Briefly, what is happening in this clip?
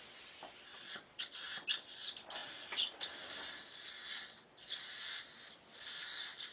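Steady high hissing from dental surgical equipment working in the mouth during implant surgery.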